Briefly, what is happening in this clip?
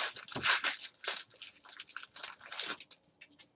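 Foil trading-card pack wrapper torn open and crinkled by hand.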